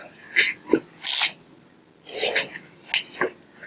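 A quiet pause in a classroom, broken by a few faint, scattered rustles and soft clicks, a brief low murmur, and one sharp click about three seconds in.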